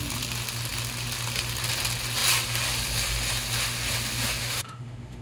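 Fried rice with pineapple and duck sizzling in a frying pan as it is stirred with a spatula. The sizzle cuts off suddenly about four seconds in, leaving a much quieter background with a few faint clicks.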